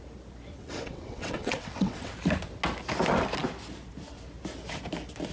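Handling noise: irregular light scrapes, rubs and taps of a hand on a cardboard tool-set box, busiest between about one and four seconds in.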